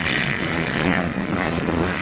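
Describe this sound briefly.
Motocross bike engines revving hard, the pitch climbing and dropping again and again as the riders open and close the throttle.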